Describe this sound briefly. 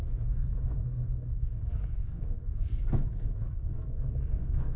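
Vehicle driving along a rough unpaved forest road: a steady low engine and road rumble, with occasional sharp knocks and rattles from bumps.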